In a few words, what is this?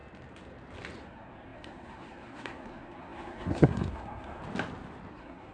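footsteps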